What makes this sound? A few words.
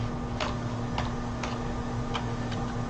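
computer keyboard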